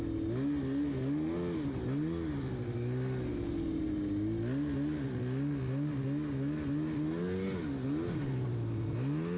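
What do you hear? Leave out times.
Yamaha Phazer snowmobile engine under way.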